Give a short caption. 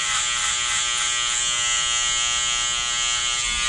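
Cordless hair trimmer buzzing steadily as its blade cuts hair at the neckline and around the ear.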